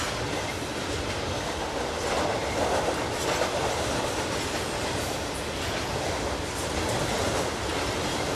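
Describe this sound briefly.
Double-stack intermodal freight cars rolling across a girder bridge overhead: a steady rumble of steel wheels on rail with scattered wheel clacks.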